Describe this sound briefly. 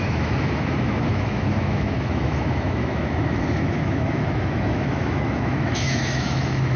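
Steady road-traffic noise of diesel coach buses and cars passing through an intersection.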